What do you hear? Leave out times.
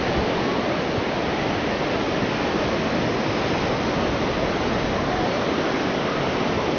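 Steady rush of sea surf and wind, with no single wave standing out.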